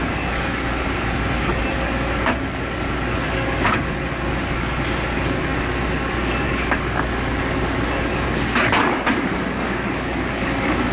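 Steady hum of factory machinery, broken by several sharp metal clanks: single ones about two and a half and three and a half seconds in, two close together about nine seconds in, and more near the end.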